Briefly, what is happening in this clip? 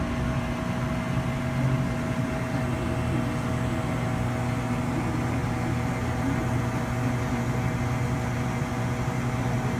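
Commercial espresso machine's pump humming steadily while a shot is pulled.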